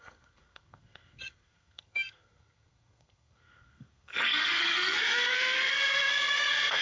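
An RC C-130 Hercules model's four motors and propellers run up to a steady whine about four seconds in. The whine holds for about two and a half seconds, then falls as the motors wind down near the end. A few faint clicks come before it.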